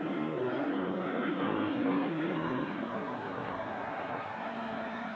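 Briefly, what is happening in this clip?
Supercharged 6.2-litre Hemi V8 of a 2021 Ram 1500 TRX driving past at speed in separate takes. There are two fly-bys, each building to a loud peak and dropping in pitch as the truck passes.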